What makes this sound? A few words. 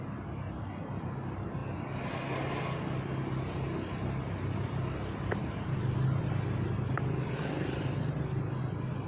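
outdoor ambience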